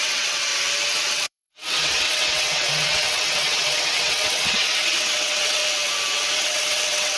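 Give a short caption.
Angle grinder with a sanding disc running steadily against wood, its motor whine under the continuous grinding of the disc on the grain as a wooden block is shaped.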